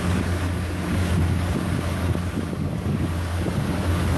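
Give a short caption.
Motorboat engine running at a steady low drone while under way, with water rushing past the hull and wind on the microphone.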